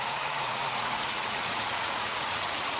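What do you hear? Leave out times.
Steady rushing and splashing of a fountain as a car drives up and stops beside it.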